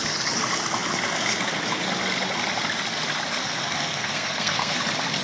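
Garden pond waterfall: water running steadily and faintly over rocks.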